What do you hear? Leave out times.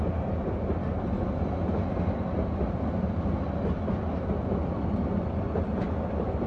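Diesel-hauled intercity passenger coaches rolling past at steady speed, their wheels running on the rails.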